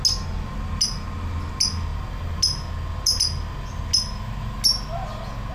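Lovebird giving a series of short, sharp, high single chirps, about one every second, with two in quick succession about halfway through. These are the ticking 'ngetik' calls that lovebird keepers treat as the lead-in to the bird's long chattering trill, the 'ngekek'.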